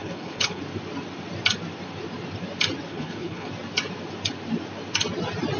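Sharp metallic clicks about once a second, six in all, from the forming mechanism of a wire chain-making machine as it cycles slowly on freshly threaded wire.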